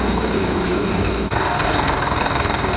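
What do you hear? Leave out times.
Diesel tractor engines running.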